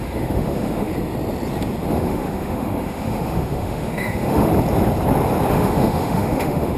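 Wind buffeting the microphone, growing stronger about four and a half seconds in, with a few faint sharp clicks near the end.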